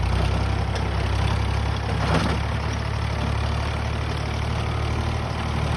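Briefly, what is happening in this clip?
Eicher 548 tractor's diesel engine running steadily under load while its rotavator churns through the soil.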